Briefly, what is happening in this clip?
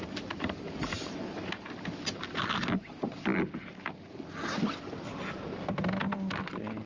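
Scattered clicks and knocks as a sailboat's teak-covered deck locker hatch is unlatched and lifted open.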